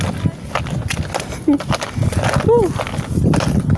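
Irregular footsteps and rustling handling noise of someone moving through garden vegetation, with a short voiced call that rises and falls in pitch a little before three seconds in.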